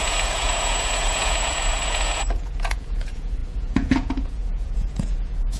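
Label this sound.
cordless drill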